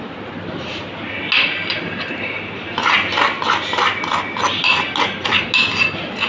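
A spoon scraping the inside of a clay bowl in quick repeated strokes from about two and a half seconds in, emptying spice mix into a pot. One sharp clink comes before it, about a second in.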